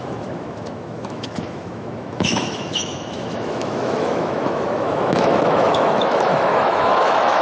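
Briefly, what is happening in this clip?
Tennis ball struck by rackets during a stadium rally.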